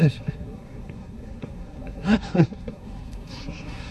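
A few short bursts of laughter: one right at the start, then two quick ones a little over two seconds in.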